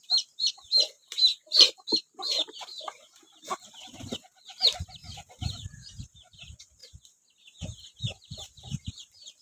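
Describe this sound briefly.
Free-ranging chickens: hens clucking and chicks peeping in quick high runs.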